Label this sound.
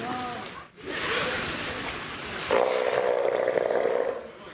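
sea lion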